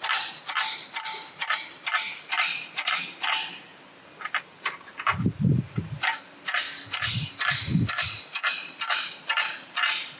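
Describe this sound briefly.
Claw hammer striking steel wedges into a steel strainer clamp, the wedges locking woven wire netting between the clamp's two plates.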